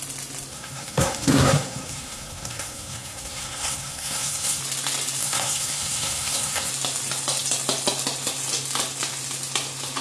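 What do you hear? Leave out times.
Soaked wheat grains tipped from a plastic colander into a pan of hot olive oil.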